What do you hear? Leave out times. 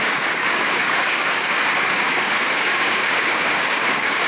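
Hail falling densely and steadily on the patio roof overhead and on the lawn, a loud, unbroken hiss that holds level throughout.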